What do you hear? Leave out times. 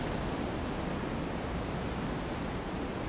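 Ocean surf breaking on a beach, a steady wash of water noise.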